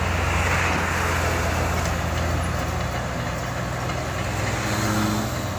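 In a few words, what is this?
excavator engine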